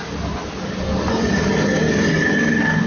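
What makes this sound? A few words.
vehicle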